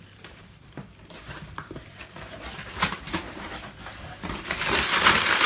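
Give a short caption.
Cardboard shipping box being opened by hand.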